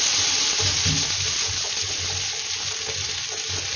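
Thin sheet of stretched trid dough sizzling on a hot flat pan: a steady hiss that eases off slowly as the dough cooks.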